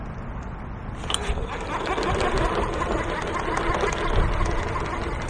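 Fishing reel being wound in: a sharp click just over a second in, then a steady whirring with fast clicking from the reel's gears that fades near the end.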